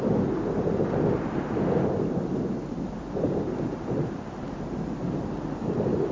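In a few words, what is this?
rumble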